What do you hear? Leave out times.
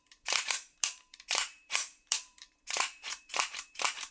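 Airsoft rifle, a BRN-180S upper on a Tokyo Marui lower, being worked by hand with no magazine in.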